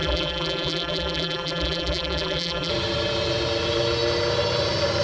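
Vintage Delta-Rockwell 12-inch wood lathe, spinning with no workpiece and belt-driven by a treadmill's PWM DC motor, running with a steady whine of several tones. A little past three and a half seconds in, the whine starts rising in pitch and grows louder as the speed is turned up.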